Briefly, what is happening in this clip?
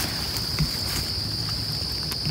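Steady high-pitched insect chorus trilling without a break.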